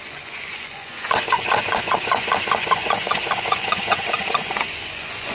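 Indian ringneck parakeet giving a rapid chattering call. About a second in, a run of short, evenly spaced notes begins at about six a second, loudest at the start and fading away before it stops about four and a half seconds in.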